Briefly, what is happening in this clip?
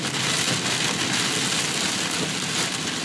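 Heavy rain beating on a moving car's roof and windshield, heard from inside the cabin as a steady dense hiss.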